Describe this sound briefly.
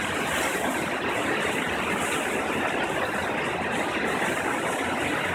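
River water rushing over rock.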